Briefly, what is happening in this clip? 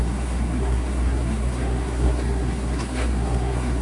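A steady low machine hum runs throughout.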